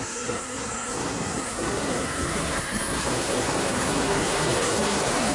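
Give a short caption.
A radio-controlled model plane's propeller motor heard from a camera on the plane.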